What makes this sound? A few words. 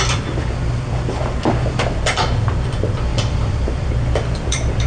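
wrench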